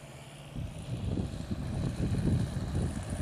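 Radio-controlled Cessna 337 model plane's motors with a faint high whine, throttled back on its landing approach and touchdown, under a low wind rumble on the microphone that grows louder about a second in.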